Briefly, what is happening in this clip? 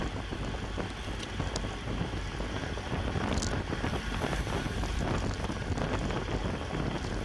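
Wind rushing over the microphone of a bicycle-mounted action camera at racing speed, with road noise from the tyres, steady throughout. A few sharp clicks stand out.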